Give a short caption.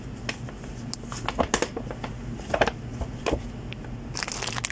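Plastic snack wrappers and paper packaging crinkling and rustling as they are handled and packed into a cardboard box.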